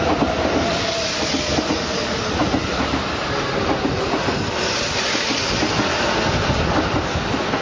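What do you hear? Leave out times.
JR East E233-2000 series electric commuter train entering the station and braking past.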